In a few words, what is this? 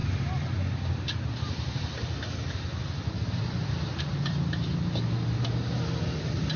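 wok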